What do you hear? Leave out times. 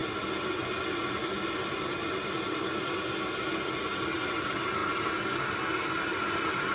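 Handheld gas torch burning steadily against copper pipe, heating it to sweat-solder a fitting.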